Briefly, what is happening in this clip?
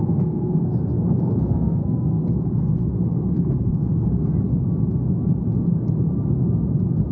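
Airbus A330-300 jet engines heard inside the cabin over the wing, spooling up for takeoff.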